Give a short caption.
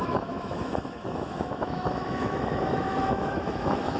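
Mumbai suburban electric local train pulling away and picking up speed, heard from its open doorway. The traction motors give a slowly rising whine over the rumble of the wheels on the rails, with scattered clicks as the wheels run over rail joints, and wind buffets the microphone.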